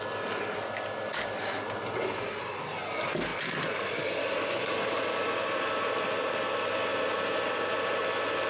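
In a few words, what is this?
hot air gun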